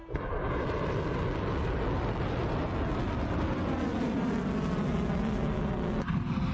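Missile launch: a rocket motor ignites with a sudden, loud rushing noise that holds steady as the missile climbs, with faint downward-sweeping tones in the rush. It breaks off briefly about six seconds in and then carries on.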